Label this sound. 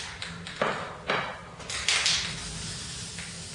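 spray can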